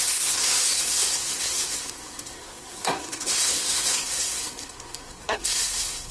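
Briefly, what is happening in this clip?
Kitchen handling sounds: scattered clinks and knocks of dishes and utensils on the counter.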